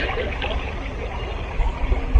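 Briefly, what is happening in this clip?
Small river flowing.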